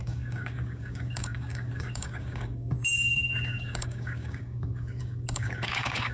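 A metal fork stirring flour into wet batter in a glass mixing bowl, clicking against the glass several times. One strike about a third of the way through rings briefly, and a burst of scraping and stirring comes near the end. A steady low hum runs underneath.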